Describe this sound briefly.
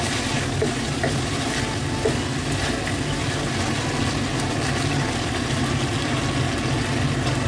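Sweet and sour pork sizzling in a wok as it is stirred with a spatula, with a few sharp knocks of the spatula on the pan, over a steady low hum.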